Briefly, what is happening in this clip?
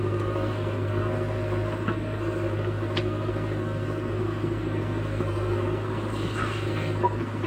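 JCB backhoe loader's diesel engine running steadily under load as the backhoe digs soil and swings it over a trolley.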